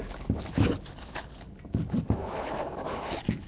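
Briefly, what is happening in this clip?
A trading card box being handled and opened: a string of irregular taps, knocks and light scrapes of cardboard and card packaging.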